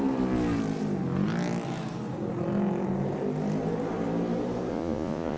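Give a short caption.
Racing motorcycle engines running at high revs. The pitch falls as a bike goes past.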